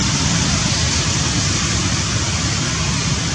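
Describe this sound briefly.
Steady outdoor background noise: a low rumble with an even hiss above it, with no distinct event standing out.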